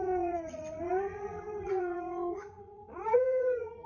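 Husky howling: one long howl that dips in pitch and levels off, then after a short break a second howl that rises, peaks loudest and slowly falls.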